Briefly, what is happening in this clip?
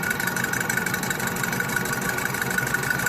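Colchester Student lathe running steadily while its tool takes a facing cut across a spinning metal disc. A constant high whine with a low hum under it, and many small irregular clicks from the cut.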